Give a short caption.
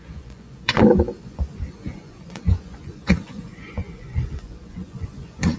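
Drawing by hand on a sheet of paper on a table: faint scratching of the drawing tool, with scattered light knocks and taps.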